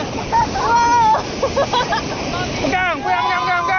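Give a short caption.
Rushing whitewater of river rapids around an inflatable raft.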